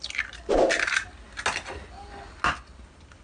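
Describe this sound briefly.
Eggs being cracked into a mixing bowl.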